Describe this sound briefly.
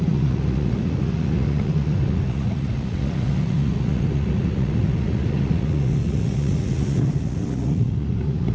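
Steady cabin noise inside a McDonnell Douglas MD-88 airliner in flight: a low roar of airflow and the rear-mounted Pratt & Whitney JT8D turbofan engines, with a fainter high hiss that comes and goes.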